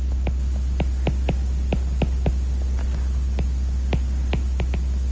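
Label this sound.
stylus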